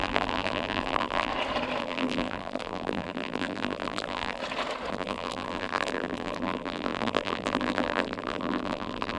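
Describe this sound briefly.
Steady rushing wind noise on the microphone, with an even low hum underneath.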